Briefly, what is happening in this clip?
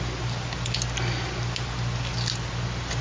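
Small clicks and taps of fingers and tools on the plastic and metal parts of a disassembled compact camera, over a steady low hum.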